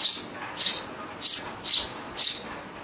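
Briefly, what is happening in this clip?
Eurasian tree sparrows chirping at a nest box.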